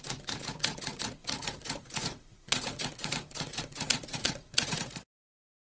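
Typewriter typing: a rapid run of key strikes with a brief pause about two and a half seconds in, cutting off abruptly a little after five seconds.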